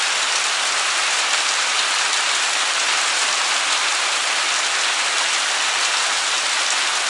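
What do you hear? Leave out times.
Steady light rain falling on a wet paved terrace: an even hiss with small drop ticks scattered through it.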